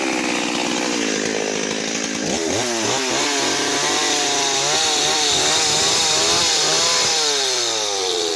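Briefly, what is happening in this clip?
Two-stroke chainsaw running at high revs, cutting into a wooden fence board, the engine note dipping under load.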